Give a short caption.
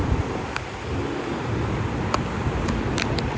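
Wind buffeting a phone microphone outdoors.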